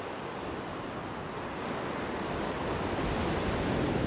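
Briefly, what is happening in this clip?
Ocean surf breaking on a beach.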